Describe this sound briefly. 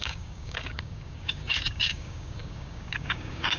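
Hands handling a flint-and-steel kit: a carbon-steel striker and a quartz stone clicking and clinking together in a string of small, sharp metallic taps, some with a brief ring.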